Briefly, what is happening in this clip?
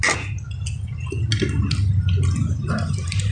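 Close-miked eating sounds of a person eating noodle soup with meatballs: wet slurps, chewing and small clicks.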